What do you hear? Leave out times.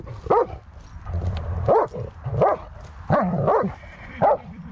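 Long-haired German Shepherd barking at horses across a pasture fence: seven short, loud barks, mostly in pairs. It is the shepherd's urge to guard and herd the animals.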